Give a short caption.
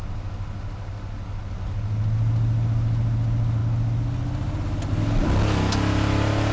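Mazda RX-7's 13B two-rotor rotary engine, heard from inside the cabin. It is driving steadily.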